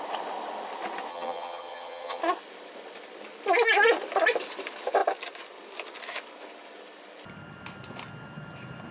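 Box cutter blade scraping and picking at the packing tape on a cardboard shipping box, with light clicks and cardboard rustle as the box is turned in the hands; the tape is not giving way. A louder, brief squeaky burst comes about four seconds in.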